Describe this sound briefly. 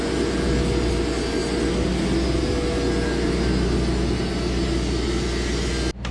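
Arc welding of zinc anodes onto a pier: a steady hiss with a slightly wavering hum beneath.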